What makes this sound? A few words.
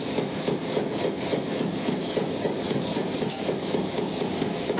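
hammer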